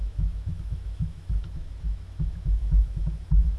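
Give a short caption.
Dull low thuds from fingers pressing the silicone rubber keys of a 4x4 button pad, in a quick irregular run, over a steady low electrical hum.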